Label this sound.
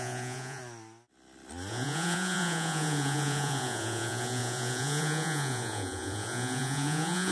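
chainsaw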